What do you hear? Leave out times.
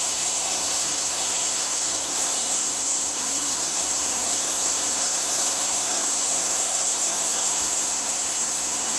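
Horizontal flow-wrapping machine and its infeed conveyor running continuously, a steady mechanical drone with a strong high hiss that does not change.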